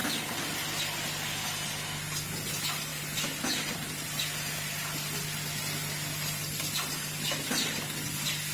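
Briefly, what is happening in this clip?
Automated assembly machine running, with a steady low hum and hiss.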